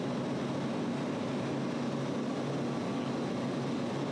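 Refrigeration machinery (compressors and fans) running, a loud steady drone with a low hum that does not change.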